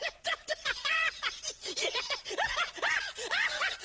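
High-pitched giggling: a quick, unbroken run of short squeaky notes, several a second, each rising and falling in pitch.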